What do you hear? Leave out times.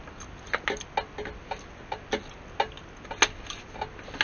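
Eating sounds: a metal fork tapping and scraping in an aluminium foil tray of pizza, mixed with chewing. They come as irregular sharp clicks.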